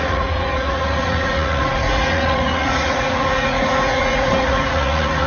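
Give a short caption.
A motor or fan running steadily, a constant whine over an airy hiss and low hum.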